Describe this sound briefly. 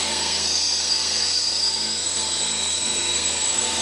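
Woodworking power saws running.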